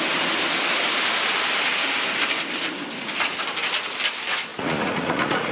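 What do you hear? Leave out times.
Construction machinery working.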